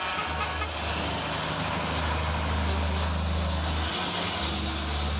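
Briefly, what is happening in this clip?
Air horns on passing show trucks sounding in a series of long multi-note blasts.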